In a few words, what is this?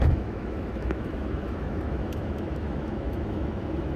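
outdoor ambience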